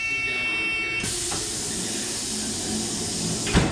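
Pneumatic train door closing. A steady warning tone of several pitches stops about a second in, a hiss of air follows, and the door shuts with a single loud thump near the end.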